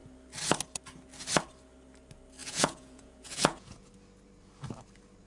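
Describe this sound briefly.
Kitchen knife chopping on a wooden cutting board.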